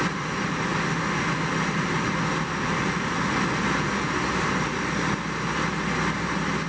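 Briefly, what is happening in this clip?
Cometto modular transporter's engine running steadily as it creeps along on its rows of tyred wheels.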